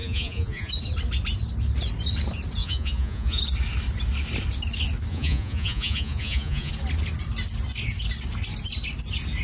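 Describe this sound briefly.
A mixed flock of small aviary finches chirping and twittering together: a dense, continuous chatter of short high calls and trills.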